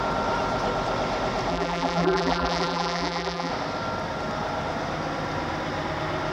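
Steady engine and road noise of a tour vehicle heard from inside its cabin, with a brief knock about two seconds in.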